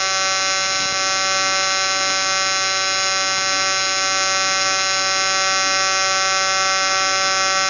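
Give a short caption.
AC TIG welding arc on aluminum from an HTP Invertig 221, giving a steady electric buzz.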